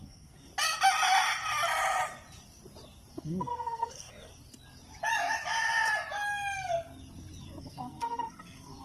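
Gamecock roosters crowing twice: one crow about a second in and another about five seconds in, each lasting about a second and a half, the second ending in a falling note.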